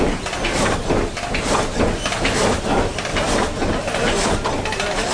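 Water-wheel-driven vertical frame saw running, its wooden mechanism and ratchet log-feed knocking in a steady rhythm of about two strokes a second.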